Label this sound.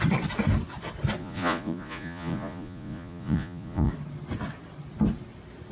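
water tap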